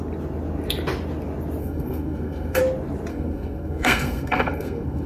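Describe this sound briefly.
A spoon clinking and tapping against the cookie dough tub and baking pan as dough is scooped: a scattering of sharp clicks, a couple with a brief ring.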